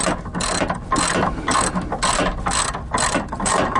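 Small hand ratchet wrench worked back and forth to run a bolt in: a quick run of pawl clicks on each return stroke, about two strokes a second, with the sharpest clicks near the end.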